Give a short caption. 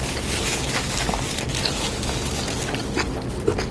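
Close-miked eating: sharp crunches and chewing as a dill pickle spear and a deli sub sandwich are bitten and chewed, with crisp crunches throughout.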